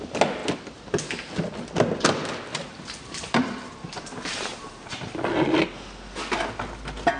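Plastic front wheel-arch liner of a Nissan Murano Z51 being bent and pulled aside by hand: irregular plastic knocks, clicks and scraping, with a short creak near the end.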